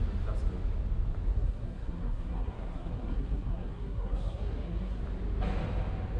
Düsseldorf, Eiskellerstrasse, Kunstakademie
Mittags an und in der Kunstakademie. Ein Gang durch den Eingangsbereich und das Foyer. Eine Fahrt mit Aufzug
soundmap nrw: social ambiences/ listen to the people - in & outdoor nearfield recordings
20 August 2008, ~09:00